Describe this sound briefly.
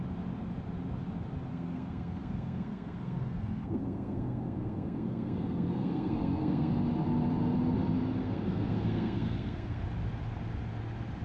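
Mercedes-AMG EQS 53 electric sedan driving.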